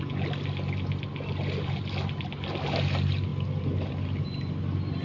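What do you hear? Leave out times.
Small waves lapping against a rocky shoreline over a steady low engine drone.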